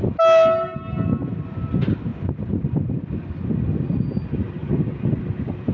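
SM42 diesel shunting locomotive sounding one short horn blast under half a second in, then its diesel engine rumbling unevenly as it pulls a work train away from the station.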